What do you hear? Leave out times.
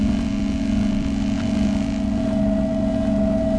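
Ambient lowercase drone: a steady low hum.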